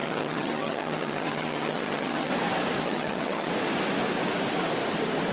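Spectators cheering and shouting steadily during a swimming race, blending into one continuous, even din.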